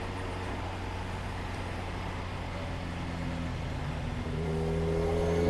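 Motorcycle engine running steadily at low speed with road noise, then accelerating from about four and a half seconds in, its pitch rising slowly and getting louder.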